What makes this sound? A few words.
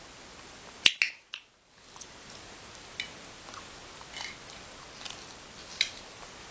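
clicker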